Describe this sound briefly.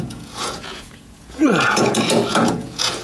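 Adjustable wrench turning a lathe's levelling screw at the foot to take the twist out of the bed: irregular metal clicks and clanks of the wrench on the screw.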